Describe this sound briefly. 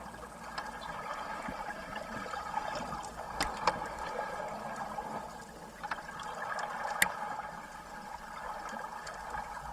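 Underwater ambience just below the surface: a steady muffled wash of water noise.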